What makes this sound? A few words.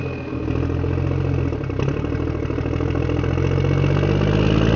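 engine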